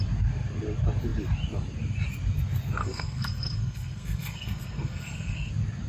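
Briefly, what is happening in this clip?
Outdoor ambience in a forest clearing.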